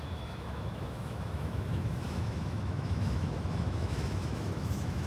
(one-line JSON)
{"title": "Poznan, Piatkowo, Sobieskiego tram loop - trams on the loop", "date": "2012-09-20 12:33:00", "description": "trams creaking on the loop, passers-by.", "latitude": "52.46", "longitude": "16.92", "altitude": "91", "timezone": "Europe/Warsaw"}